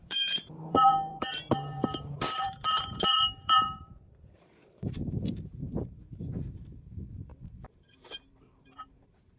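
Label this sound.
metal parts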